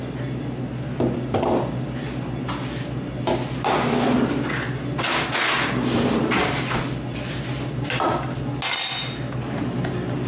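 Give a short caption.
Scattered knocks and clatters of utensils and a rolling pin being handled and set down on a granite countertop while biscuit dough is pressed flat by hand.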